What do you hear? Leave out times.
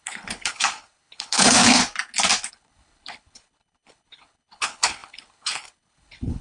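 A kitten's claws scratching and scrabbling on a cat tower's sisal-rope post and carpeted platforms as it climbs. Irregular bursts of scratching come with short silences between, and a few carry a dull thump.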